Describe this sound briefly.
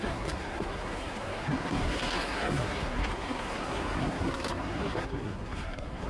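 Wind and sea noise on an open boat, blowing across the microphone.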